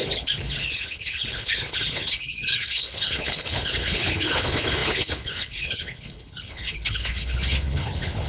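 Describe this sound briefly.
Aviary birds feeding together: pigeons cooing low in short bouts, small finches and canaries chirping, and wings flapping as birds fly in and out.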